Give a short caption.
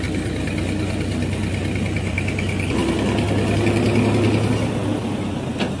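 Massey Ferguson 240 tractor's three-cylinder diesel engine running under load while the tractor is stuck in deep mud, trying to pull a trolley out.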